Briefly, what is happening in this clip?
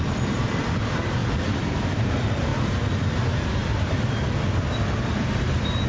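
Steady low rumble of road traffic and running engines, unbroken at an even level, with a few faint clicks.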